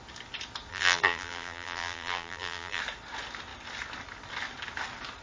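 Plastic vacuum-sealed sausage packaging crinkling and tearing as it is peeled open by hand: a string of irregular crackles, loudest about a second in.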